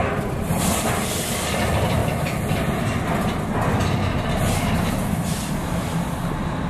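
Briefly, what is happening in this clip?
Inside a heavy truck's cab.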